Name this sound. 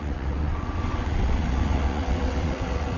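excavator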